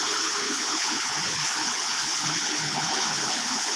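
Heavy rain pouring steadily, an even hiss with no breaks.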